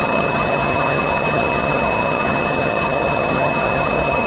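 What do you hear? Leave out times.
FPZ K series side channel blower running steadily: an even rushing noise with a strong high-pitched whistle riding on top, plus fainter higher tones. This is the tonal whistle typical of evenly spaced impeller blades.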